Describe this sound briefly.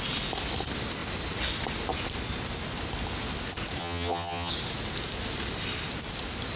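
Steady high-pitched insect drone of tropical forest ambience.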